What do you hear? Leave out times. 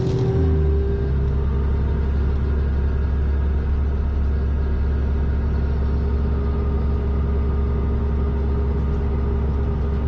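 New Flyer D40LFR diesel transit bus heard from inside. The engine runs steadily.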